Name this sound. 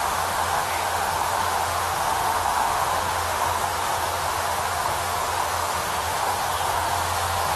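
ambience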